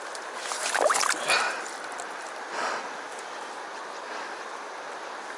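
Shallow stream water running steadily over rocks, with a short, loud splash in the water about a second in and a fainter one a little later.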